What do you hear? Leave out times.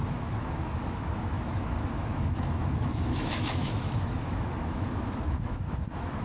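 A loud, steady low outdoor rumble.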